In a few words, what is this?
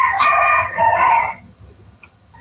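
rooster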